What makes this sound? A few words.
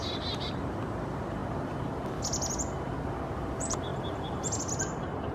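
chickadee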